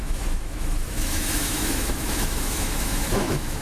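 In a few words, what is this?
truck engine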